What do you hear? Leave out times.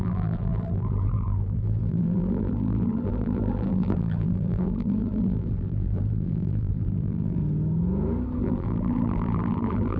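LS V8 engine of a Mazda Miata NB drift car, heard from inside the cabin, revving up and dropping back again and again under hard throttle.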